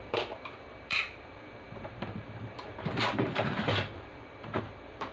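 Sharp clicks and light knocks of objects being handled: two single ones early, a quick cluster about three to four seconds in, and two fainter ones near the end.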